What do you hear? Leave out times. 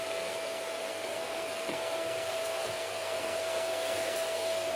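Vacuum cleaner running on carpet: a steady, high motor whine over an even rushing hiss of airflow, with a few light knocks scattered through.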